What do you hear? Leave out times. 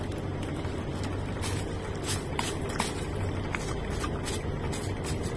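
Close-up eating sounds: chewing a mouthful of food, with small scattered clicks of a plastic spoon against a plate, over a steady low hum.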